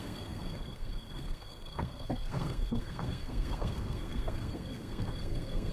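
Water lapping against a moored boat and dock, with a few short knocks and splashes in the middle, over a faint steady high whine. It cuts off suddenly near the end.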